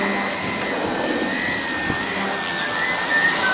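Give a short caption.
Radio-controlled model aircraft engine running, a faint high whine that wavers up and down in pitch over a steady background hiss.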